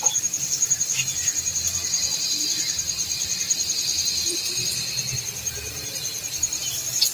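Slices of egg-soaked bread frying faintly in a little oil in a pan over medium-low heat, with a steady high, fast-pulsing trill throughout and a few faint clicks.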